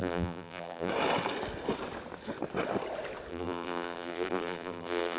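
Footsteps over rocky ground with scattered knocks and clinks of a rod pod being carried and handled.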